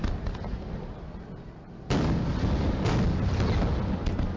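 Aerial fireworks shells bursting overhead: a sharp boom about two seconds in and another about a second later, each followed by a long low rumble, with a few crackles near the start.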